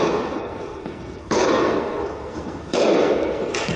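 Tennis rally: three sharp racket strikes on the ball, about a second and a half apart, each ringing on with a long echo in the indoor tennis hall. A few fainter knocks follow near the end.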